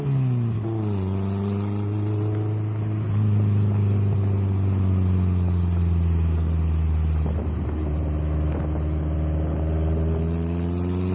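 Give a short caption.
Engine of a Westland open car under way, heard from the cabin with wind and road noise. The engine note rises as it accelerates and drops at each gear change or lift-off.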